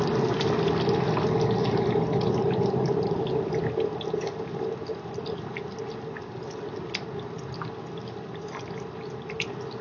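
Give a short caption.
Thick tomato stew bubbling in an enamelled cast-iron pot, a steady run of small pops and gurgles.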